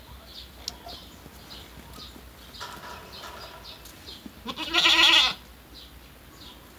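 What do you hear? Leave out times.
Goats bleating, about nine calls with a wavering pitch.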